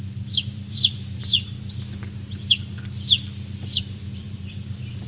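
Newly hatched chicken chicks peeping: about ten short, high calls that each slide down in pitch, roughly two a second, over a steady low hum.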